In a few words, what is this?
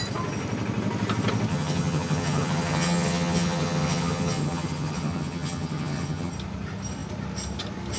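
hammer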